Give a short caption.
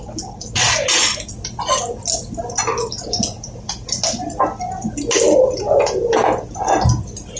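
Hot oil crackling and popping in a nonstick frying pan around boiled egg halves, with clicks of a steel spatula against the pan as the eggs are lifted out. The clicks come at an uneven pace.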